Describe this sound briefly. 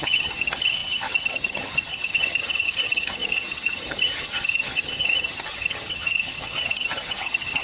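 The bell on a hunting dog's collar jingles on and on as the dog works through dry grass and brush, a high, flickering ring.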